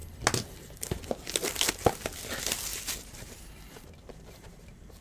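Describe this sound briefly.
Trading-card box and foil pack wrappers being torn open and crinkled: 2017-18 Panini Court Kings basketball packs.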